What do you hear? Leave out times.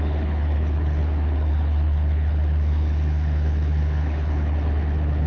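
Passenger train rolling slowly along a station platform, heard from on board.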